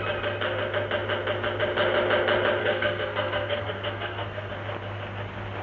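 A temple bell rung rapidly, about five or six strikes a second, with its ringing tone held under the strikes and slowly fading toward the end. A steady low hum from the old film soundtrack runs underneath.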